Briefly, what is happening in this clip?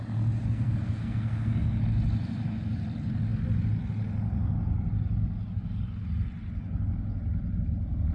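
Douglas C-47 Dakota's twin radial piston engines running loud as it rolls along the grass airfield with propellers turning.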